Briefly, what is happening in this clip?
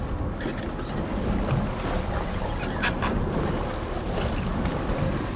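Wind buffeting the microphone over the wash of sea water against a boat hull.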